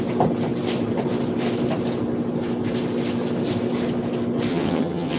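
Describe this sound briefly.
A steady mechanical hum with a constant hiss under it, and a few light knocks of kitchenware handled at the counter.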